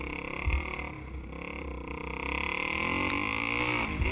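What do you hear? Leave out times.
Engine of an off-road vehicle riding a bumpy dirt trail, its pitch rising and falling repeatedly as the throttle is opened and closed.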